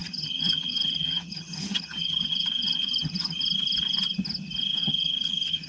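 Night insects trilling, likely crickets: one high, even-pitched trill repeats in spells of about a second with short gaps. A faster pulsing chirr runs continuously above it.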